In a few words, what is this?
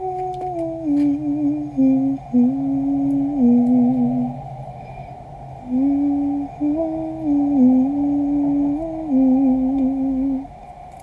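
humming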